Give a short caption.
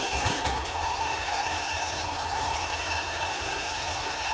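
Neato D7 robot vacuum running.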